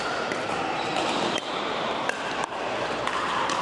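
Pickleball paddles striking a hollow plastic pickleball: a string of sharp pops, roughly one or two a second, over steady background noise.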